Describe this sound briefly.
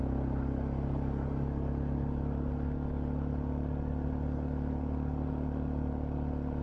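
Motorcycle engine pulling steadily under load up a steep hill.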